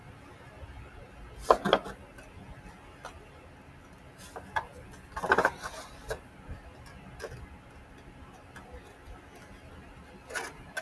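Scissors making short, irregular snips through a sheet of painted paper, with soft paper handling as the sheet is turned between cuts.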